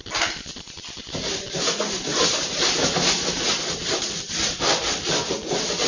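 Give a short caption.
A marker-written board being wiped clean by hand: a run of rubbing, swishing strokes.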